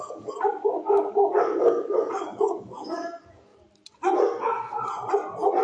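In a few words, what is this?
dog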